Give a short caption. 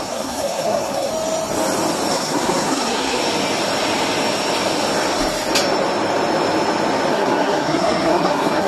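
Electrolux Precision bagless upright vacuum cleaner running steadily while being pushed back and forth over a thick rug, with a steady high motor whine.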